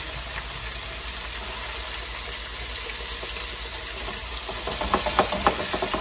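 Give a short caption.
Flour-coated croaker fish deep-frying in an electric deep fryer, the oil sizzling steadily.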